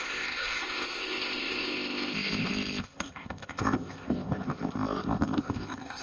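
Water pouring into a stainless steel sink's drain, a steady rush that cuts off abruptly a little under three seconds in; after that, water draining down the sink with an uneven, fluctuating sound.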